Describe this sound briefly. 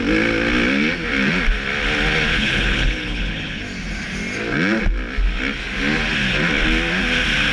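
2015 Suzuki RM-Z250 motocross bike's single-cylinder four-stroke engine, revving up and falling back again and again while it is ridden around a dirt track. There are a few low thuds along the way.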